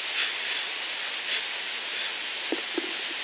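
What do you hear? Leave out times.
Steady even hiss of forest ambience.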